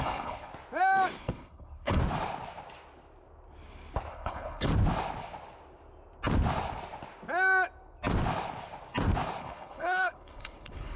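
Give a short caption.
Scoped AR-style rifle fired in seven single, unhurried shots, each a sharp crack.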